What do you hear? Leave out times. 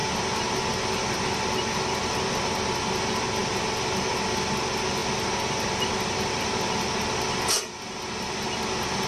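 Diesel injector test bench running steadily while Delphi common-rail injectors spray fuel into the bench's graduated measuring cylinders.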